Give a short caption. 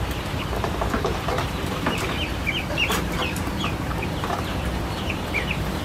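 Chickens in a coop: soft clucks and many short high chirps scattered throughout, over a faint rustle.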